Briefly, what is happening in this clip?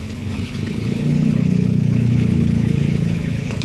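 Meat patties and slices of meat sizzling on a flat-top griddle as metal tongs turn them.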